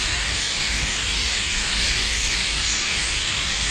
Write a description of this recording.
Starlings stayed active all the night here, at least during the several nights I could check it. Why they were so numerous and why they settled down in Florence I do not know for the moment. Jiri Lindovsky